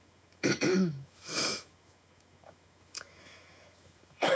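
A woman coughing and clearing her throat: a cough about half a second in, a sharp breath, then a louder cough near the end.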